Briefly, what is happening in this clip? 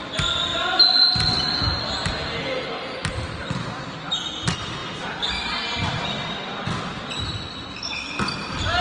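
Indoor volleyball play echoing in a gym hall.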